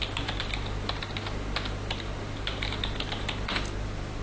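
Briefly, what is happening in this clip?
Typing on a computer keyboard.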